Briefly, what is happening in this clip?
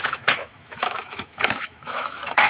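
A paperboard pen box with a clear plastic window being handled and turned over by hand: crinkling, rustling and a scatter of light clicks and taps.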